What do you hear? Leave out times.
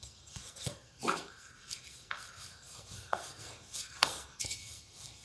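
Rolling pin rolling out wheat-flour dough on a stainless steel plate: faint rubbing with scattered light knocks and taps as the pin and plate shift.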